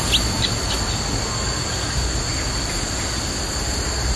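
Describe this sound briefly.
Forest ambience: a steady high insect drone over a low rumble.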